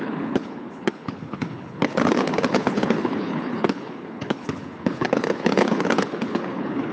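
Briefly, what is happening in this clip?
Aerial fireworks display.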